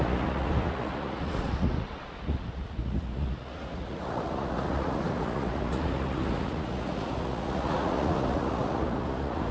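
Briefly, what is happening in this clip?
Wind buffeting the microphone over surf breaking on the beach, a steady rushing noise heaviest at the low end.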